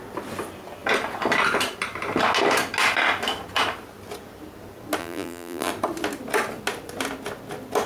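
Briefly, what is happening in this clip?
Irregular clicks, taps and clatter of blender parts and tools being handled.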